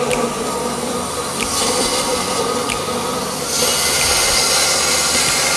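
Oxy-fuel cutting torch on a circle burner hissing steadily as it cuts a 1-inch hole through steel square tubing, with a few faint pops. About three and a half seconds in, the hiss gets louder and brighter.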